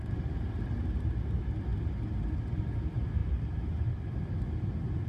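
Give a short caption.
Cabin noise of a McDonnell Douglas MD-90 at takeoff: the steady roar of its rear-mounted IAE V2500 turbofans at takeoff power over the rumble of the wheels on the runway.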